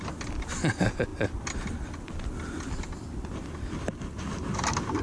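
Steady low rumble of wind on the microphone, with a few short sounds falling in pitch about a second in and a sharp click about four seconds in.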